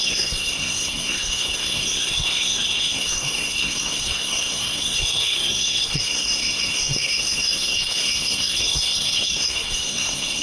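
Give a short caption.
A chorus of several insects calling at once.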